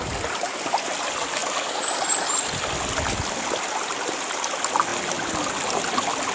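Shallow mountain stream trickling over rocks, a steady rush of running water, with a few dull bumps now and then.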